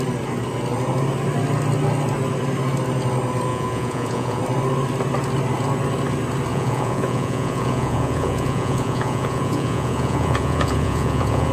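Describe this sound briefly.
Hamilton Beach stand mixer running steadily, its wire whisk beating flour into cake batter in the steel bowl.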